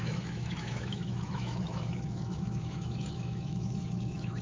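Water pouring steadily from a large jug into a stainless steel multi-cooker pot filled with chicken bones and vegetable scraps.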